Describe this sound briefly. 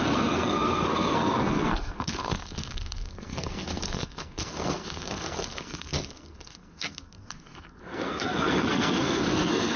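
Axial Early Bronco RC crawler's electric motor and gearbox whining as it crawls, the pitch rising and falling with the throttle, with tires crunching and clicking over the terrain.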